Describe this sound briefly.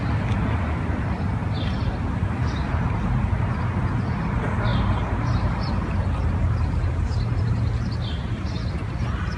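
Small birds chirping in short, scattered calls over a steady low rumble of traffic.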